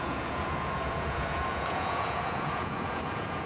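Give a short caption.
CSX diesel-electric locomotive running as it rolls slowly past, a steady low rumble.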